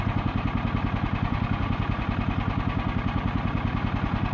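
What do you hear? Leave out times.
Woodland Mills portable band sawmill's engine running at idle between cuts, with an even, fast pulsing beat; the blade is out of the wood.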